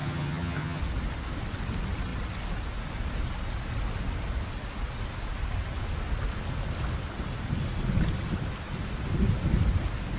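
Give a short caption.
Steady rain hiss with low thunder rumbles swelling and fading several times.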